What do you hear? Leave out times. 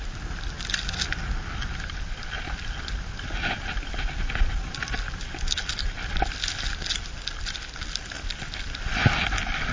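Wind buffeting the microphone while skiing downhill, with skis sliding and scraping on snow.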